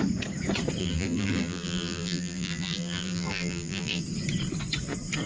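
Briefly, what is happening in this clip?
Insects chirring steadily, with a handful of sharp clicks and taps from eating crab by hand at a table, plates and shells knocking.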